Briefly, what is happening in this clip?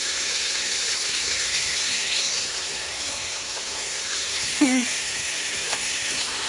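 Water from a rock waterfall running steadily into a backyard swimming pool.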